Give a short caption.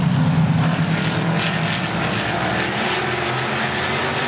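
A field of stock cars racing in a pack around a short oval track, many engines running together.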